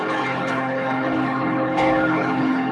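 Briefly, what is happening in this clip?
Several large bronze church bells ringing together in a full peal, heard close up inside the bell chamber. Their deep, overlapping tones hang on continuously.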